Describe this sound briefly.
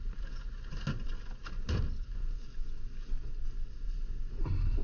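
Scattered knocks, clicks and rattles of PVC drain pipe and fittings being handled, over a steady mechanical hum.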